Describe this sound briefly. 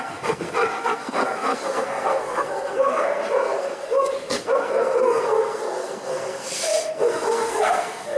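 Dogs barking and yipping, a quick run of short high-pitched calls.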